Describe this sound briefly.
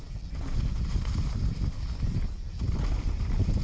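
Wind buffeting the microphone of a camera on a downhill mountain bike, mixed with the bike rattling and its tyres running over a rough dirt trail.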